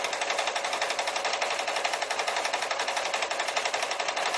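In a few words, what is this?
sewing machine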